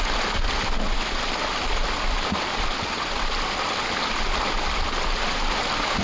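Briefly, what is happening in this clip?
Steady rushing of flowing water from a stream.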